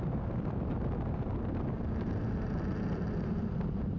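Steady wind buffeting on the bike-mounted camera's microphone, with a BMW K1200R's inline-four engine running underneath at road speed.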